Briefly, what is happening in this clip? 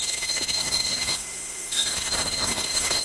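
Makita trim router on a CNC machine running a downcut bit through a cedar fence picket.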